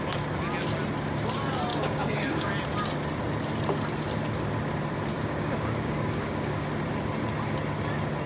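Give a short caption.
A school bus burning in a full fire, over a steady low drone.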